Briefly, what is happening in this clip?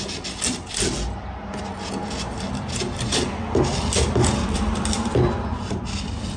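Rustling, rubbing and scraping from old hand tools and their wrapping being handled and unwrapped, with scattered light clicks and knocks.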